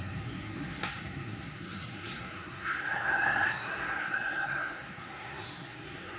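A rooster crows once near the middle, a pitched call of about two seconds, over a steady low hum; a short high rising chirp recurs every second or two.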